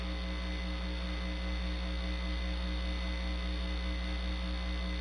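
Steady electrical mains hum with a buzzing row of overtones and faint hiss, from the chamber's microphone and sound system with no one speaking into it.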